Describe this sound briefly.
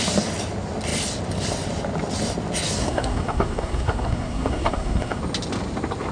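Hand-peeling a boiled egg.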